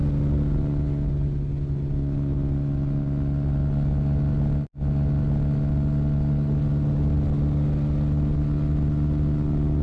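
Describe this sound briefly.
Sport motorcycle engine running at a steady cruise, with wind buffeting the on-board microphone.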